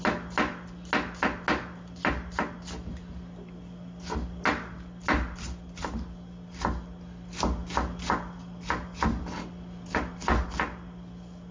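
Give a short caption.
Chef's knife cutting an onion on a wooden cutting board.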